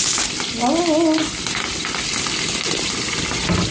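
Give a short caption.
Green chilies and curry leaves sizzling in hot oil with cumin seeds in a non-stick pan, the tempering stage of an Indian dry potato curry.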